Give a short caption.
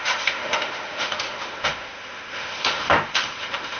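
Antique upright regulator clock ticking, with irregular clicks and knocks from its glazed wooden case door being handled.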